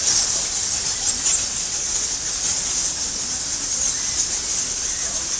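A large roosting colony of bats in a cave, many squeaking at once in a dense, steady, high-pitched chatter.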